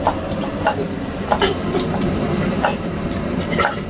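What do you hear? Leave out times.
Onion fritter batter being worked by hand in a steel bowl beside a wok of frying oil: a low steady sizzle with about nine sharp clicks and pops at uneven intervals.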